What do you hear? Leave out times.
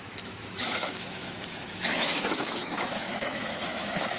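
HPI Super 5SC Flux 1/5-scale RC short-course trucks running hard on loose dirt.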